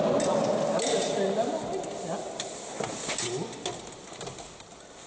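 Sharp clanks and knocks of folding e-bikes' metal frames being lifted and stowed in the back of a van, about five in all, the loudest just after the start, with indistinct voices murmuring. The sounds echo in an underground car park, and it grows quiet toward the end.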